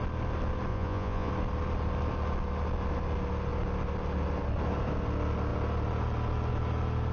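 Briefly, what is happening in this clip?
Honda RC51 sport bike's V-twin engine running at road speed, with wind rushing past.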